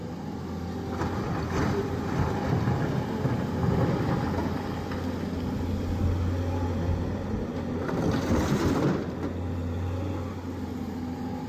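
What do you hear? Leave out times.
SANY SY225 crawler excavator's diesel engine running steadily under load while its bucket digs into a pile of blasted quarry rock, with rocks scraping and clattering against the bucket several times.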